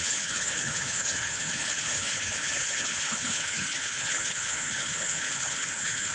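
A storm's steady, even hiss, with irregular low buffeting underneath.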